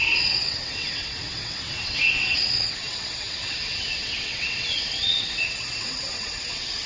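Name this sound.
insects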